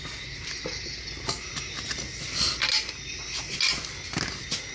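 Scattered metallic clicks and clinks of hand tools and small parts against a grass-trimmer engine while its carburetor is handled, with two sharper clinks near the middle.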